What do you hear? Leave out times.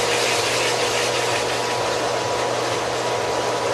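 Electric potter's wheel running steadily, its motor giving a low hum with a faint steady tone, while wet hands rub against the spinning clay.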